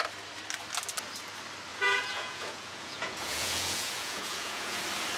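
A vehicle horn toots once, briefly, about two seconds in, over a few light clicks. From a little past three seconds a steady rushing street-traffic noise takes over.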